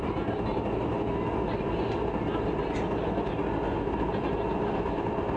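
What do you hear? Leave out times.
MRT Line 3 light-rail train heard from inside the carriage as it pulls out of a station.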